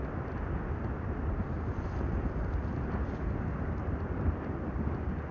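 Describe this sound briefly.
Lava fountain of Piton de la Fournaise erupting: a loud, steady, deep rushing rumble that does not break.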